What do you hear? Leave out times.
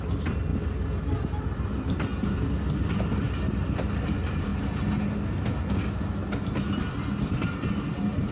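Pak Business Express passenger coaches rolling past on departure, with a steady rumble and repeated clacks of the wheels over the rail joints.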